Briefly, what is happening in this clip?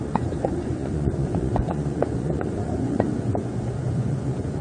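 Steady low outdoor rumble picked up by the camcorder's microphone, with faint short chirps scattered through it.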